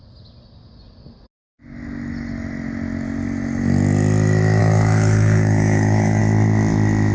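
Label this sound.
train horn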